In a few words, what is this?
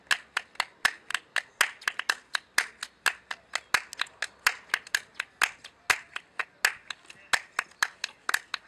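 hand clapping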